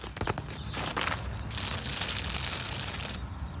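Clear plastic zip pouch holding goalkeeper gloves being opened: a few clicks and crinkles, then about a second and a half of steady rasping that stops abruptly.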